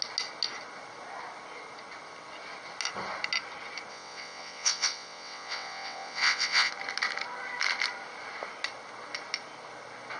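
Scattered light clicks and taps, irregular and sharp, as a wand toy's cord and plush bird toy are flicked and dragged across a hard floor. The taps bunch together a few times, most densely in the second half.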